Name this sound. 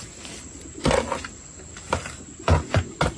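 trowel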